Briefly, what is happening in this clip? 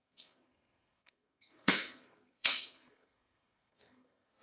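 Sharp bangs: a faint click.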